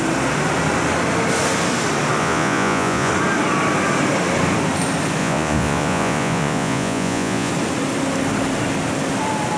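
A large forklift's engine running steadily as it drives, in a loud, even mechanical din with a few faint pitched whines over it.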